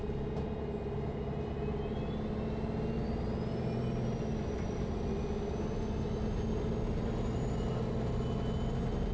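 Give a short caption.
Neoplan N4516 Centroliner Evolution city bus heard from inside while driving.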